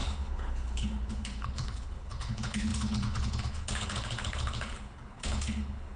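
Computer keyboard typing: irregular runs of keystrokes with short pauses, over a steady low hum.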